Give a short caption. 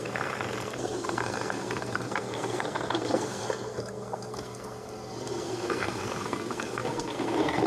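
Coffee grounds being scooped and poured into a paper filter in a drip coffee maker's basket, a dry rustling and scraping with small clicks.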